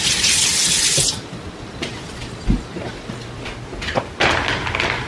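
Kitchen faucet running steadily as hands are washed, shut off abruptly about a second in. Near the end, a plastic zipper storage bag of brine is grabbed and handled, crinkling with a few sharp clicks.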